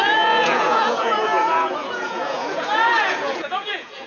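Several voices shouting and talking over one another, with a brief dip just before the end.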